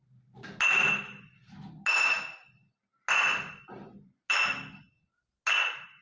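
Two hanging glass soda bottles swinging on strings and knocking together. There are five clinks about 1.2 seconds apart, each a sharp hit with a ringing ping that fades quickly.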